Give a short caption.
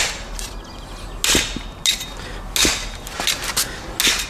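Hatchet chopping through lamb on a wooden stump chopping block.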